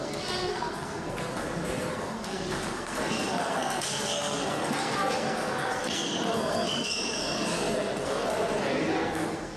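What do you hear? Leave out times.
Table tennis ball being struck back and forth, clicking off the bats and the table in short runs of rallies with gaps between points.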